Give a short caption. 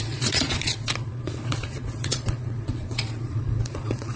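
Trading-card hanger box packaging being torn open and handled.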